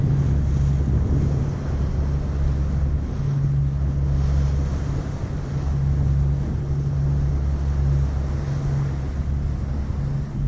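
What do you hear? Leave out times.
Wind gusting and rumbling on the microphone on the open deck of a moving ferry, over a steady rush of water along the hull.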